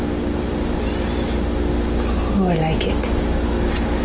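A faint, brief murmur from a woman's voice, falling in pitch, about two and a half seconds in. A couple of light clicks follow, over a steady low hum.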